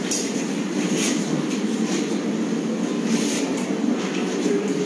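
Steady low rumbling background noise of a large hall, with a few brief faint clicks and rustles.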